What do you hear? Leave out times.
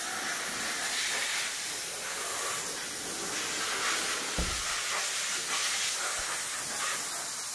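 A steady, fairly loud hiss.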